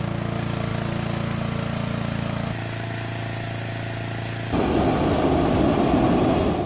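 A Singer industrial sewing machine running fast, then a steady engine-driven machine, then the propane burner of a hot air balloon firing with a loud roar for about two seconds before cutting off suddenly.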